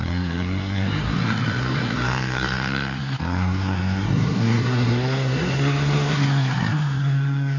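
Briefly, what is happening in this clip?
Pit bike engine revving up and easing off again and again, its pitch climbing and dropping as the rider rides the dirt track. The sound jumps abruptly several times.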